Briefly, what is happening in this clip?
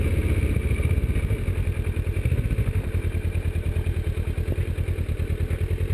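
Kawasaki Versys motorcycle running at a steady, low road speed, heard from a camera mounted on the bike. The engine and the road and wind rumble stay even throughout.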